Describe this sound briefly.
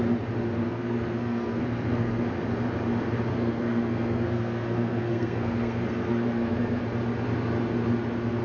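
A steady mechanical hum.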